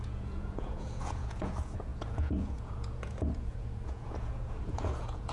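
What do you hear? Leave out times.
A blunt knife sawing and scraping through a sneaker's molded foam midsole and rubber outsole: small scratchy cutting sounds broken by several sharp clicks and knocks.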